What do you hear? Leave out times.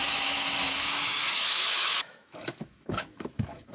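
Cordless drill-driver running in two bursts.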